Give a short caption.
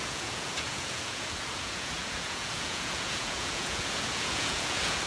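Thunderstorm wind and heavy rain.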